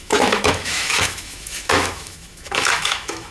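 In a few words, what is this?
laundry basket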